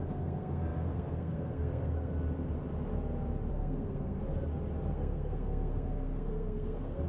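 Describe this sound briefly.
Scania double-decker bus engine and drivetrain heard from inside the passenger saloon while the bus is driven hard. It is a loud, steady low drone whose pitch drifts slowly up and down as the bus pulls.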